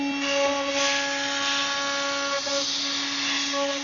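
CNC router spindle running with a steady whine while its end mill cuts into solid white gum. A rough cutting hiss comes in just under half a second in and carries on.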